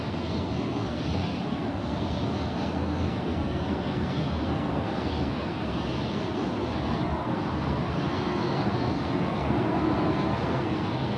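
Steady rumbling drone of a distant aircraft, growing slightly louder in the last few seconds.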